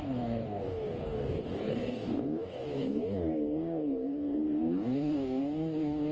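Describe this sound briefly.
1989 Honda CR250R's single-cylinder two-stroke engine ridden hard on board around a dirt motocross track, revving up and down: the pitch climbs under throttle and drops sharply several times as the throttle is chopped.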